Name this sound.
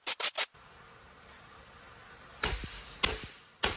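hammer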